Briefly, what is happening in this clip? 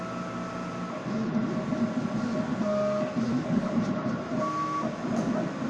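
Cutting plotter at work.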